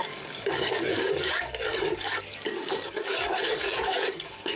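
Sliced onions frying in hot oil in an aluminium pot as they are stirred with a spoon, with a wet sizzling hiss; the spoon knocks and scrapes against the pot a few times.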